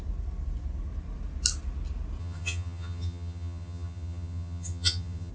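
A few sharp clicks and crackles from hands working adhesive tape around a post on a metal print-chain mandrel, the loudest about one and a half seconds in and two close together near the end, over a low steady hum.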